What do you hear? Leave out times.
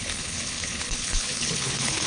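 Sliced onions, bay leaves and whole spices sizzling as they fry in hot oil in a pan.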